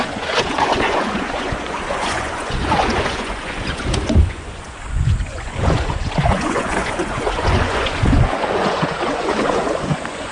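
Water splashing and sloshing around a 10 ft fishing kayak on the sea, with wind gusting on the microphone and a few sharp knocks, the loudest about four seconds in.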